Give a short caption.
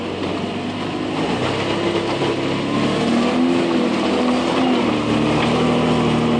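Toyota Land Cruiser 4.5 VX's 4.5-litre straight-six petrol engine pulling the truck along an off-road dirt track, its revs rising and falling with the throttle, heard from outside the driver's window beside the front wheel.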